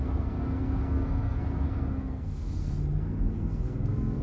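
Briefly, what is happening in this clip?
Ford F-150's 5.0L V8 breathing through an S&B cold air intake, heard from inside the cab while driving.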